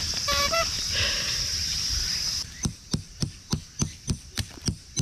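Insects buzzing steadily at a high pitch, which cuts off. Then a tent stake is hammered into gravelly ground: a regular run of sharp strikes, about three a second.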